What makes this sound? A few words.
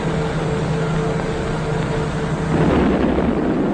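depth charge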